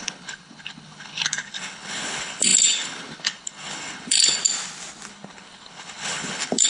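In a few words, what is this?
bolts and washers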